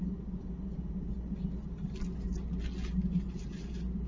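Soft rustling of paper being handled, a few brief scrapes about two to three seconds in, over a steady low room hum.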